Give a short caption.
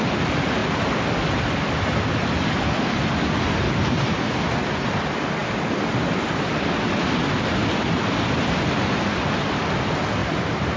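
Sea surf breaking and washing over a rock ledge.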